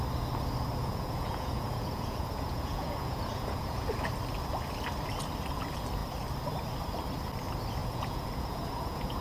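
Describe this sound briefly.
Outdoor ambience at the water's edge: a low rumble of wind on the microphone under a faint steady high whine, with scattered small clicks and trickling water as a catfish is netted and lifted from the water.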